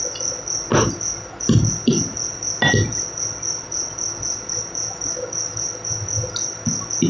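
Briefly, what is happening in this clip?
A plastic spoon clinks and scrapes against a ceramic bowl about half a dozen times, sharp and brief, as mashed papaya with milk is scooped and eaten, with soft chewing between. A high, steady pulsing chirp runs underneath throughout.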